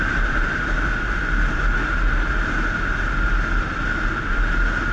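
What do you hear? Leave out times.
Motorbike riding at a steady speed, heard from a camera mounted on the bike: a constant drone of engine and wind noise, with a steady whine held at one pitch over a low rumble of wind on the microphone.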